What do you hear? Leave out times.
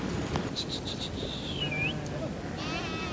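A flock of sheep and goats.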